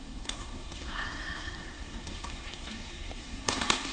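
Badminton rally: a racket strike on the shuttlecock about half a second in, a brief high squeak about a second in, and a quick run of sharp cracks of racket on shuttle near the end.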